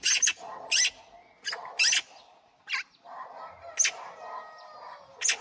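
Young magpies giving short, harsh begging calls while being fed, about ten of them spread over a few seconds.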